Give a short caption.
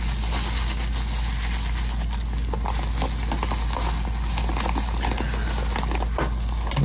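Tissue paper crinkling and rustling as hands unwrap items packed in it, with a few small clicks of hard objects being handled.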